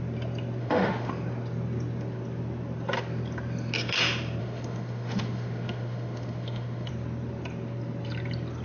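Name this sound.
water pouring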